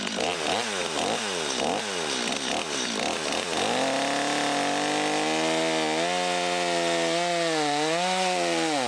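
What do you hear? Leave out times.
Stihl MS250 two-stroke chainsaw with a 16-inch bar and a normally tensioned chain, cutting through hard pin oak.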